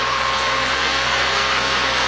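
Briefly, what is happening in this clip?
Bridge inspection truck's engine idling steadily, with a thin steady whine over it.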